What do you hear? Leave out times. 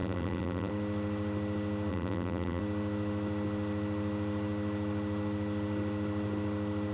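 A steady electrical hum made of several constant tones, unchanging throughout.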